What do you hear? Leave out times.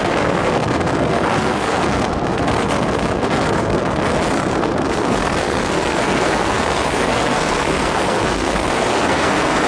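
Steady rushing road noise from a moving vehicle, with wind buffeting the microphone.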